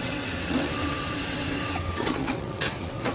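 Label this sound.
cordless drill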